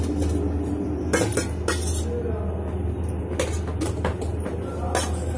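Metal tongs clinking against a perforated steel steamer tray and a steel plate as steamed momos are lifted out: several sharp clinks, irregularly spaced, over a steady low hum.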